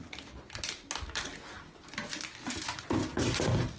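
Small plastic toys and their packaging handled on a table: scattered light clicks and rustling, with a louder burst of crackling handling noise about three seconds in.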